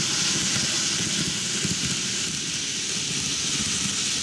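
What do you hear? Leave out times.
N-gauge model trains, a Kintetsu 23000-series Ise-Shima Liner and an 80000-series Hinotori, running on the track.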